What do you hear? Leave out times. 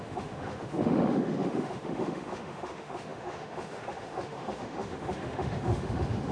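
An engine running steadily at idle with a low rhythmic beat, with people talking in the background.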